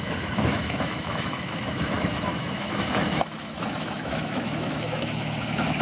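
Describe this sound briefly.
Pickup truck engine running as the truck drives slowly along a gravel road.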